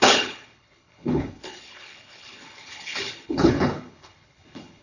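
Kitchen handling sounds: four short clatters and rustles, the loudest near the start and another about three and a half seconds in.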